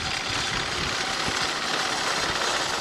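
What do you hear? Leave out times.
McCormick No. 7 horse-drawn sickle mower running in gear with its cutter bar raised, its wheel-driven gearing working the pitman and knife back and forth in a rapid, steady clatter.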